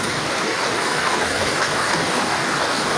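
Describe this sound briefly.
Shallow rocky stream flowing steadily over stones.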